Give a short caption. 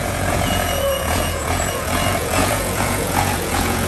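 LiuGong backhoe loader's diesel engine running under load while the machine levels gravel with its front bucket. The engine note shifts several times as the throttle and load change.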